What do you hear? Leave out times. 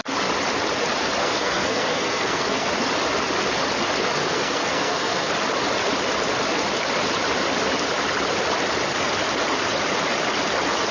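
Shallow stream water rushing steadily over and through a split-bamboo fish trap.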